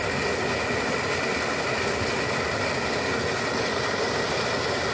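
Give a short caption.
Sand slurry gushing steadily from a sand-pumping discharge pipe and splashing into a flooded plot, with a steady hum running underneath.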